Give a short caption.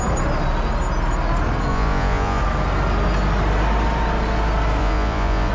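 Universal U650 tractor's four-cylinder diesel engine running steadily while pulling a seed drill during sowing.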